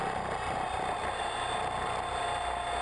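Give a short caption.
RC helicopter in flight, its motor and rotors heard up close from a camera mounted on the aircraft: a steady high whine whose pitch wavers slightly as the throttle changes.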